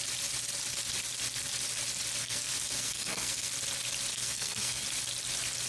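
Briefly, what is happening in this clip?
Chopped bacon frying in hot oil in a nonstick skillet: a steady sizzle with many small scattered crackles.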